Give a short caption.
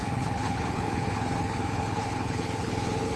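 Steady drone of construction machinery engines running during a concrete pour.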